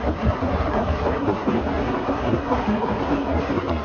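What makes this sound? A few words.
washing machine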